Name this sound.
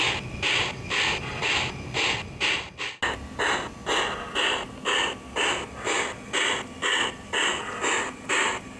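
model train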